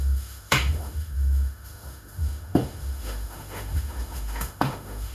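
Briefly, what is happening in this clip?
Wooden spatula knocking and scraping against a frying pan while minced beef is stirred: about seven sharp, irregular knocks.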